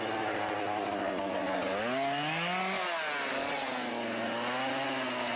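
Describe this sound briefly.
A small engine running and revving.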